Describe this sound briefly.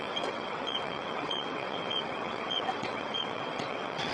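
Night bush ambience: a steady, high-pitched insect trill over a soft hiss.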